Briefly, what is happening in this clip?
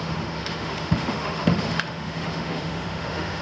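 Hitachi demolition excavator's six-cylinder Isuzu diesel running at a steady drone as its hydraulic shear works the concrete.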